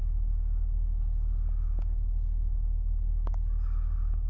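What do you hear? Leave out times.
A steady low rumble.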